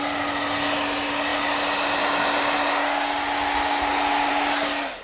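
A small electric appliance motor running steadily with a loud airy rush over a steady hum. It switches on at once and cuts off shortly before the end.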